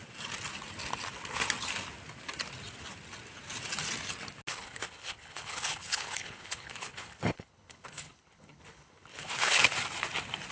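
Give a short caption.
Dry eucalyptus leaf litter crunching and rustling as a hand pushes through it to pick mushrooms, in irregular bursts.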